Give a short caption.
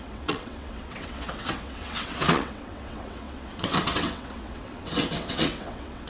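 Jackabee puppies shifting about in a cardboard box lined with a burlap sack: short, irregular bursts of rustling and scratching.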